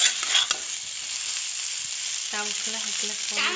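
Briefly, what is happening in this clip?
Chowmein noodles and egg sizzling in hot oil in a metal pan as they are stirred and tossed, with a few clatters of the utensil against the pan.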